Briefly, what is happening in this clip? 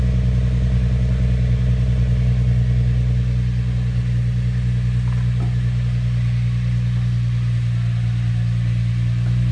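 Toyota Land Cruiser 80-series engine heard at the tailpipe through aftermarket headers and exhaust with the resonator still in place. It idles steadily.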